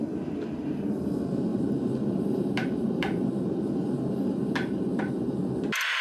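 Forge burner running with a steady low roar while a soft mallet strikes a red-hot twisted steel bar on a wooden block four times, in two pairs. Near the end the sound cuts abruptly to a steady hiss with fast ticking.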